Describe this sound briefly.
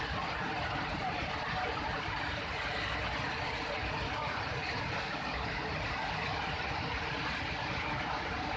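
Water rushing through the open spillway gates of a dam and crashing into the churning white water below: a loud, steady rush.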